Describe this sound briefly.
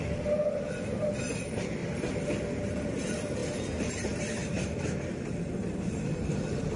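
Train hauled by a D19E diesel-electric locomotive rolling past.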